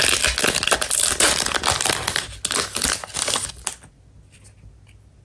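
Foil trading-card booster pack wrapper being torn open and crinkled as the cards are pulled out: a run of crackling tears and rustles that stops abruptly about three and a half seconds in.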